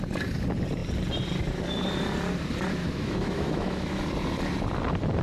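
Steady low rumble of a moving vehicle, with wind buffeting the microphone and a few knocks.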